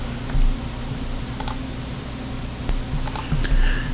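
A few faint, scattered computer clicks over a steady low electrical hum.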